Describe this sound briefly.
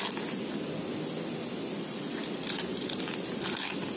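A knife cutting through the fibrous, watery stem of a banana plant on a stone surface: a string of crisp cuts and clicks at irregular intervals.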